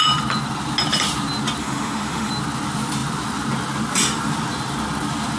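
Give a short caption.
Fruit-jam syrup bubbling and sizzling steadily in a stainless steel pan as it is stirred, with a few sharp clicks of the spatula against the pan.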